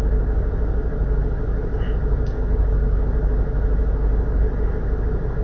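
Steady low background rumble with a faint hum, unbroken and even in level.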